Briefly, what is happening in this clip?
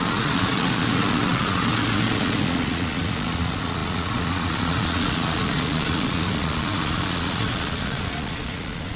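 TLK passenger train behind an electric locomotive pulling into a station.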